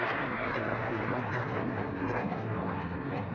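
Engine noise from Blue Angels jets climbing in formation, a loud, steady rushing noise without breaks.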